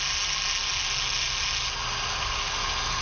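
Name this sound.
rotary tool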